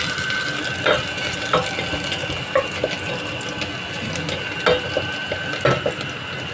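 Chopped garlic, onion and ginger sizzling in oil in a stainless steel pot as they sauté, stirred with a spatula that knocks sharply against the pot about five times.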